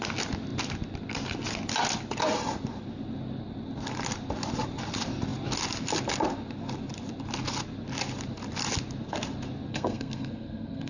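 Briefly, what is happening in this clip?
Metal ice cream scoop pressing and scraping soft ice cream into a parchment-lined loaf tin, with the baking paper crinkling.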